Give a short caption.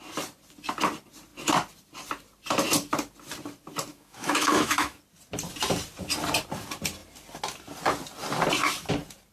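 Plastic and metal parts of an industrial vacuum cleaner's motor assembly being handled and pried apart by hand: irregular clicks, knocks and rattles.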